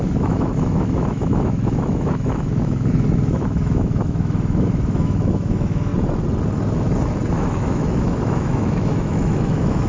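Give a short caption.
Motorcycle riding along a paved road, its engine running steadily under a heavy rush of wind buffeting the microphone.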